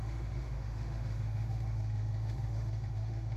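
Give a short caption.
Fox-body Ford Mustang engine idling steadily through a straight-piped exhaust shortly after a cold start, a loud, even low note.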